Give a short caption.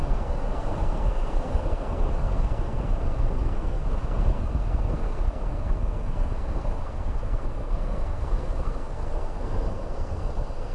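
Steady wind rush and road noise of a Honda CB500X motorcycle under way, with the low drone of its parallel-twin engine beneath.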